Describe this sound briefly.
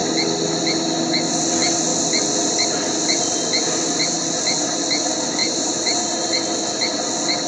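Rainforest insect chorus: a steady high-pitched drone with a regular chirp repeating at an even pace.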